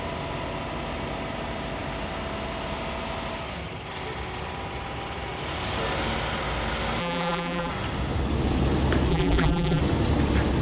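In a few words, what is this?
truck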